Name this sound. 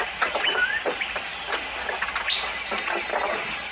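wooden pole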